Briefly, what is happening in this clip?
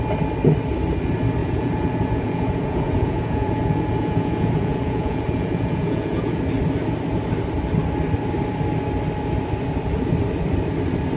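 Hankyu Kobe Line train running at speed, heard from the front of the train: a steady rumble of wheels on rail with a faint steady whine.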